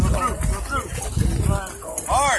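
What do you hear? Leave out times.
Children's high voices calling and shouting across an open field, pitch rising and falling, over a low uneven rumble of wind and handling noise on the phone's microphone.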